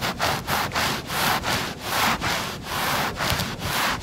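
Norwex EnviroCloth microfiber cloth rubbed back and forth across a cutting board, faint, in rapid repeated wiping strokes.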